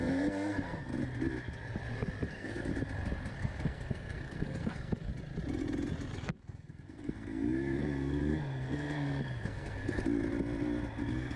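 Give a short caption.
Dirt bike engine revving up and down as it is ridden.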